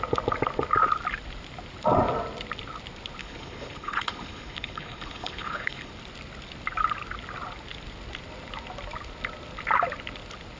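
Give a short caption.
Muffled underwater sound through an action camera's waterproof housing.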